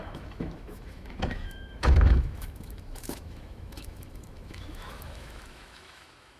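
A heavy street door thudding shut about two seconds in, with a few lighter knocks around it. The sound fades away near the end.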